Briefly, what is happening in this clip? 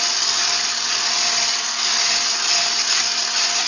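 Electric hand mixer running steadily at speed, its beaters creaming ghee, oil and powdered sugar in a glass bowl, with a constant motor whine.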